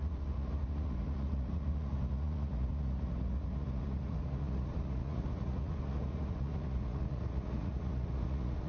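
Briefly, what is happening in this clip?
Piper PA-28-140 Cherokee's four-cylinder Lycoming engine and propeller running steadily in flight, heard inside the cockpit.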